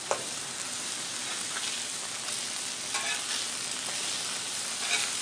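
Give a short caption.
Pork loin chops sizzling on a hot Blackstone flat-top griddle as they are turned with a metal spatula.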